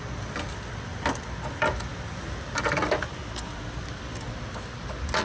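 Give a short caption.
Chrome-finished plastic trim bezels being handled on wet ground, giving a string of sharp plastic clicks and clatters over a steady background hiss.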